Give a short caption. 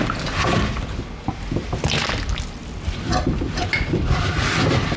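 Chunks of chopped vegetable dropped by hand into a steel pot of hot broth, splashing several times.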